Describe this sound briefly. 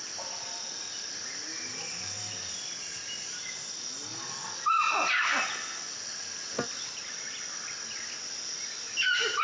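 Tropical forest ambience.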